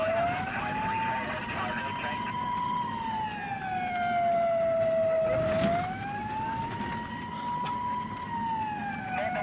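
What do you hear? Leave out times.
Police siren in a slow wail.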